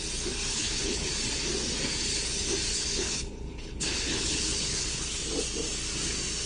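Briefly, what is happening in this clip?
Compressed-air gravity-feed paint spray gun hissing as it lays a coat of clear on a truck fender.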